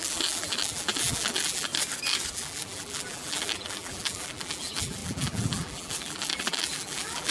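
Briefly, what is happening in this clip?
Dry grass and weed stalks crackling and rustling in quick, irregular clicks as a metal detector's search coil is swept through them close to the ground.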